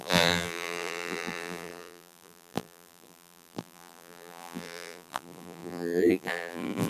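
A person shifting about in a cramped truck cab: rustling at first, then three sharp clicks in a quiet stretch, and a drawn-out groan near the end. The engine is not yet running.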